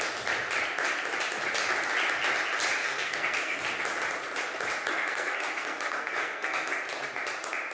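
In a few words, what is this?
audience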